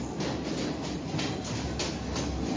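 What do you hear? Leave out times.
Passenger train running, heard from beside the moving carriages: a heavy, steady rumble of wheels on track.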